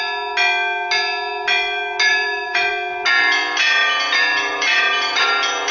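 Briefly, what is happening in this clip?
Church bells ringing.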